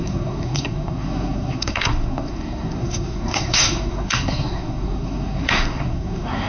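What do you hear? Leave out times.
Close-miked eating sounds: boiled crab leg shells cracked and snapped by hand, with chewing and a fork clicking.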